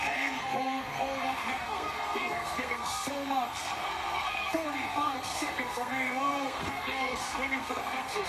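Television boxing broadcast: a man's commentary voice talking without pause over a steady background noise, heard from a TV's speaker.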